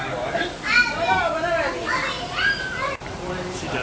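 High-pitched voices talking and calling out, with pitch rising and falling. The sound cuts out abruptly for an instant about three seconds in.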